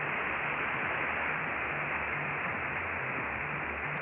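Shortwave receiver in AM mode putting out steady hiss and static: the weak 19-metre broadcast signal has faded into the noise. A faint low, irregular murmur sits underneath.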